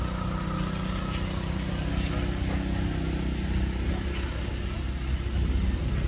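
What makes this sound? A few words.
vehicle engine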